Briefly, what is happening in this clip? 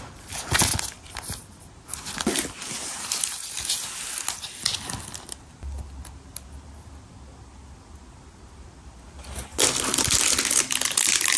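Plastic packaging being crinkled and torn open by gloved hands: soft rustling and a few clicks.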